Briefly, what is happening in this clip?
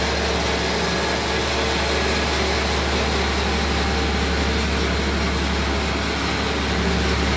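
Engine and machinery of a Unimog-mounted MULAG tunnel washer running steadily with a low, even drone.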